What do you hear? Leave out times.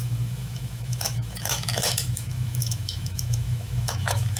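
Irregular small clicks and scrapes of a screwdriver driving a wood screw into a wooden mousetrap base as a battery holder is fastened on, with hands handling the parts. Under them runs a steady low hum.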